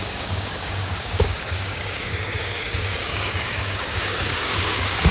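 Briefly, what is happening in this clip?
Water spraying from a garden hose onto the garden plants, a steady hiss of spray.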